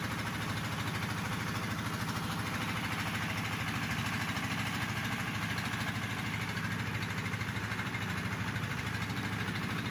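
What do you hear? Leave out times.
Engine of a wooden motor boat running steadily at cruising speed, a constant low drone.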